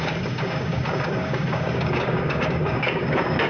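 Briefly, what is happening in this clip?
Flywheel-driven mechanical forging press running steadily, with a constant machine drone and many small metal knocks and clinks around the die as hot parts are pressed.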